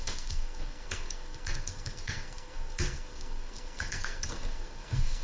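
Computer keyboard typing, keystrokes coming singly and in short irregular runs with pauses between them.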